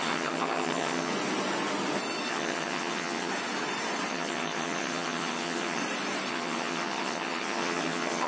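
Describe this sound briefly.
Sawmill head saw cutting a log into cants, a loud steady rush of sawing with the mill machinery running.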